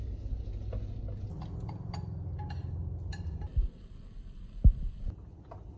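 Kitchen utensils and dishes being handled: scattered light clicks and clinks, a few ringing briefly, over a low hum. Two dull thumps come near the middle, the second, about five seconds in, the loudest, and the hum stops soon after.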